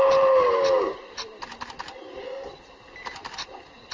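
A drawn-out animal cry lasting about a second, dropping in pitch as it dies away, followed by scattered light clicks.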